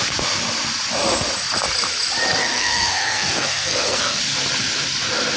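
Steady high-pitched insect chorus from the forest over a soft outdoor hiss.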